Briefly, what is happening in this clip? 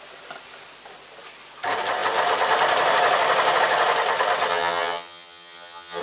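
Overlocker (serger) running at speed, stitching along the edge of a lightweight linen strip.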